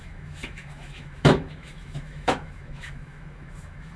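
Handling of a paperboard trading-card box and its lid: a dull knock about one and a half seconds in, a lighter knock a second later, and a few small taps, over a steady low hum.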